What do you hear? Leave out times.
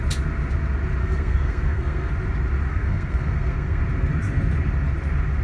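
Running noise of a passenger train heard from inside the carriage at speed: a steady low rumble of wheels on the track, with a few faint clicks.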